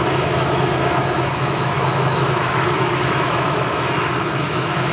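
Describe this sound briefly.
Union Pacific diesel-electric freight locomotives working hard under load, a steady deep engine drone.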